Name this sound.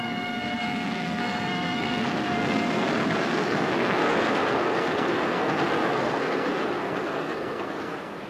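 train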